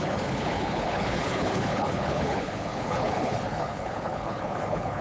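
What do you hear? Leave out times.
Northern multiple-unit passenger train running past close by.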